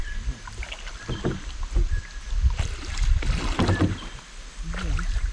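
Water splashing and dripping as a fishing net is hauled up out of a river from a bamboo raft, with irregular knocks and splashes.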